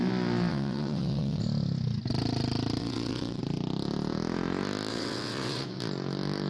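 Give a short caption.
Yamaha LC135 single-cylinder four-stroke motorcycle with an Exzos AHM M1 short exhaust accelerating hard and revving.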